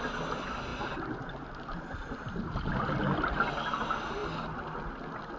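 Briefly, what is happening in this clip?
Scuba diver breathing through a regulator underwater: a hiss with each inhale.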